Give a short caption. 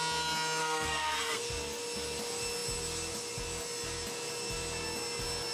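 A benchtop thickness planer running as the walnut and maple blank comes out of it, with a dense whine of many steady tones.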